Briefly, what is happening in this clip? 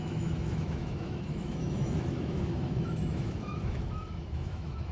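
Interior of a 2002 Gillig Advantage LF30 transit bus under way, with its Cummins ISC diesel engine and Voith automatic transmission running steadily under the road and body noise.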